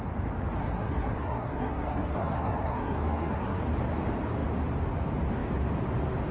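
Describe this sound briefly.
Rumble of an NS-04 metro train approaching through the tunnel, growing steadily louder as it nears the platform, over a steady low hum.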